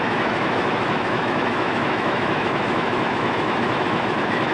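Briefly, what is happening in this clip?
A steam locomotive and its train running past.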